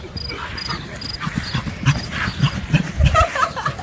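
A beagle puppy running and bounding on grass, its paws making quick irregular thuds that are loudest a little past three seconds in.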